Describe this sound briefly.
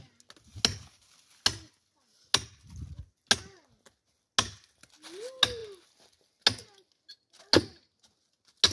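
Firewood being chopped.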